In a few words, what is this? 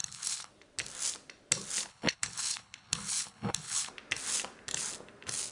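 printing tool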